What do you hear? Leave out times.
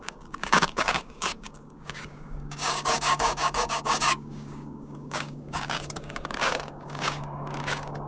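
Ice being scraped off a frozen surface: a series of short rasping scrapes.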